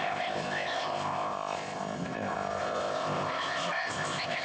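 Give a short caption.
Several speedway solo motorcycles' single-cylinder engines racing, their pitch rising and falling over and over as the riders open and close the throttle around the track.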